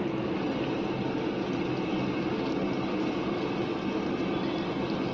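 Mung dal batter fritters (mung bada) deep-frying in hot oil in an iron kadhai: a steady, even sizzle as fresh dollops of batter are dropped in.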